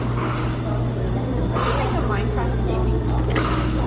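Indistinct voices in the background over a steady low hum, with brief bursts of higher hiss.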